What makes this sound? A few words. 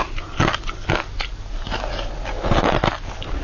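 ice chewing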